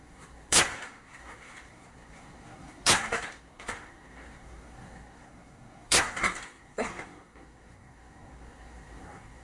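The blunt back of an axe striking a sheet-metal electric space heater three times, each blow a sharp metallic crash. The second and third blows are followed by rattling and clattering knocks, and there is a faint knock near the end.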